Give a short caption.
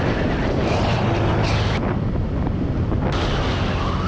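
Motorcycle engine running steadily under way, with heavy wind noise buffeting the action camera's microphone and rising and falling in gusts.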